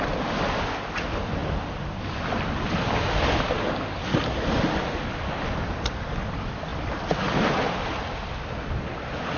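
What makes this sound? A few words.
ocean surf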